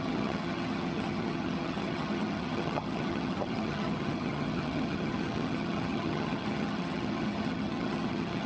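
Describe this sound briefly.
Honda CR-V's defroster fan on full blast, a loud steady rush of air inside the cabin, over the low rumble of the car driving slowly on snow.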